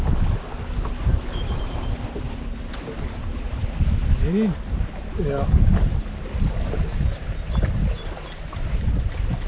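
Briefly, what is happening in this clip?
Wind buffeting the microphone and water slapping against a fishing boat's hull, in uneven gusts, with a faint steady low hum underneath and occasional small knocks.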